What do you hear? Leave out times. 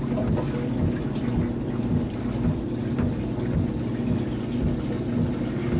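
Maytag wringer washer running.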